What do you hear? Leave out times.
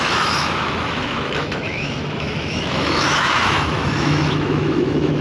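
RC truck with a brushless motor and ESC driving on asphalt: its motor whines in short rising and falling glides with the throttle over the rush of its tyres.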